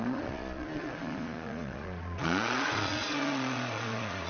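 Car engine revved twice from idle, its pitch climbing quickly and then falling back each time. The second rev, about two and a half seconds in, is louder and carries more exhaust hiss.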